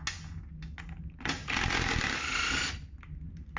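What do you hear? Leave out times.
Cordless power driver spinning out the bolts that hold a toothed drive gear onto a wheel hub.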